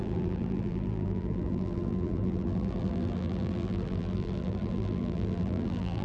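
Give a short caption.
Indoor racing kart's engine running hard, its pitch rising and falling as it accelerates and lifts through the corners.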